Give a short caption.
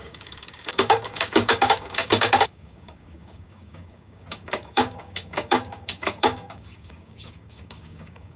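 Clicks and taps of bicycle parts and hand tools being worked during a road bike build, coming in irregular clusters.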